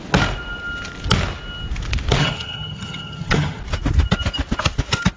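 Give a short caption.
A Cold Steel pole axe's 1055 carbon steel head chopping into a standing tree trunk.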